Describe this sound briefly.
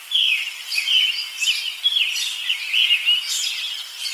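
Small birds chirping, a steady stream of short high calls overlapping one another.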